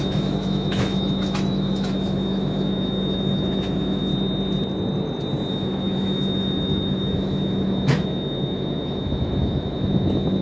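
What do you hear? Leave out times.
A halted passenger train standing still: a steady low hum with a constant thin high-pitched whistle over a background hiss, and a few faint clicks.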